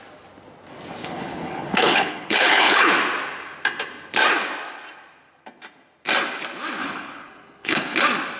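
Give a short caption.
Tools working on the drive shaft and gearbox fastenings: a run of short metallic mechanical bursts, each starting sharply and dying away, with a few light clicks between them.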